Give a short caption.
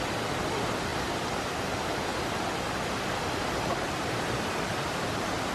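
Artificial waterfall cascading down a rock face into a plunge pool, a steady rushing of falling water.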